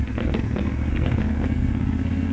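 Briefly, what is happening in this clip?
Moto Guzzi Stelvio NTX's transverse V-twin engine running at a steady low pitch under way on a rough stony track. Its note dips and comes back several times as the throttle is eased and opened again.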